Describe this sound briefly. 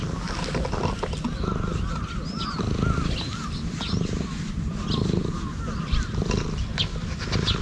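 Tabby cat purring steadily close to the microphone while being stroked: a low throbbing rumble that shows the cat is content.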